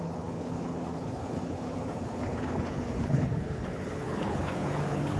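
2022 Toyota Tundra TRD Pro's twin-turbo V6 hybrid powertrain running at low speed as the truck drives along a dirt trail. The engine note holds steady, with a brief thump about three seconds in, then shifts and rises slightly near the end.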